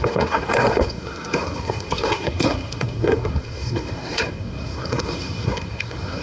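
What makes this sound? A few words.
hand tools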